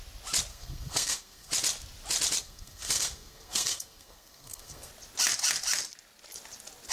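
Airsoft rifles firing: sharp snapping shots spaced about half a second apart, then two rapid bursts of about four shots each in the second half.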